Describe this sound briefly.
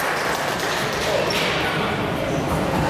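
Echoing murmur of voices in a large sports hall between table tennis points, with a couple of light taps of a table tennis ball.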